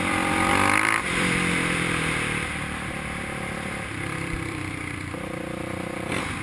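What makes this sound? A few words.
ATV engine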